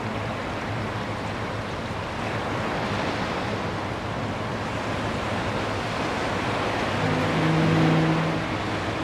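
Surf washing steadily onto a sandy beach, with a foghorn sounding one low note for about a second and a half near the end.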